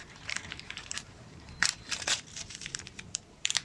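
Hands handling a plastic rig case and its green tray inside a cardboard shipping box: faint, scattered clicks and rustles of plastic and cardboard.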